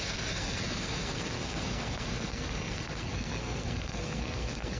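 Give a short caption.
Steady rain falling on the water and bankside vegetation, an even hiss with a few light drop ticks.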